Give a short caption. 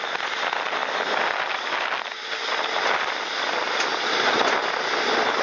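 Truck-mounted borewell drilling rig running at work: a steady, loud mechanical din with a hissing noise, the level swelling and dipping a little.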